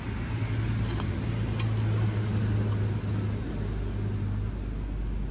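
Car engine running steadily, a low hum that eases slightly about four and a half seconds in, with a few faint clicks.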